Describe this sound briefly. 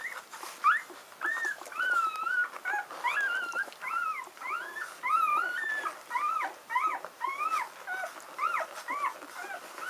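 Six-day-old husky puppies squeaking and whimpering while they nurse.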